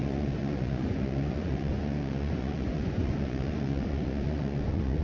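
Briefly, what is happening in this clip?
Ocean surf breaking and washing up a sandy beach, with wind buffeting the microphone.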